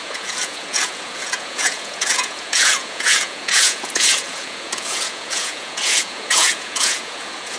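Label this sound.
hand tool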